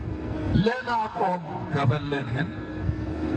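A man preaching a sermon; the speech starts about half a second in, after a short pause, with a steady low hum beneath it.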